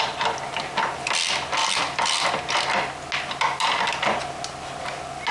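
Socket ratchet clicking in short runs on its back-and-forth strokes as it tightens the lower brake caliper bracket bolts.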